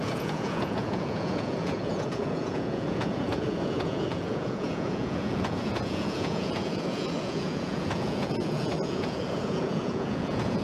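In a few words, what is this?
steam train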